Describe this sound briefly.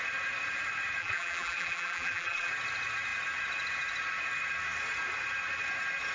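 Metal lathe running steadily with a constant high-pitched whine.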